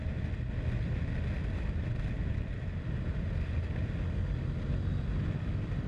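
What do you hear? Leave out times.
Motorcycle engine running at road speed, with wind rushing over the bike-mounted camera's microphone.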